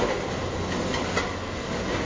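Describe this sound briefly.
Screw conveyor running, its auger turning inside the tube and carrying dry powder: a steady, loud mechanical rattle with sharp clicks now and then.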